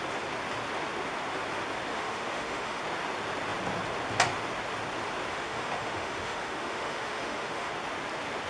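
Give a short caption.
Steady hiss with a handful of sharp, irregular clicks as a pointed lathe tool is run in and back through a steel backing plate's bore, cutting a keyway slot a few thousandths per pass with the spindle locked.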